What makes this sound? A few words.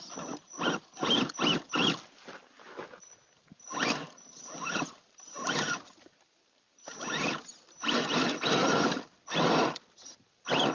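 RC car motor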